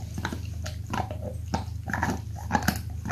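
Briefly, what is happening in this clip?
Dog gnawing on a chew bone.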